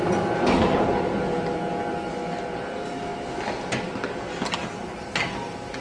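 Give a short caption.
Otis geared traction elevator running during a ride, heard inside the car: a steady machine hum and whine.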